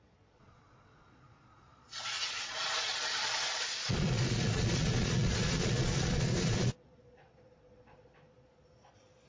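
Ground-beef patty sizzling in a frying pan: a loud, even sizzle starts suddenly, turns deeper and fuller partway through, and cuts off abruptly.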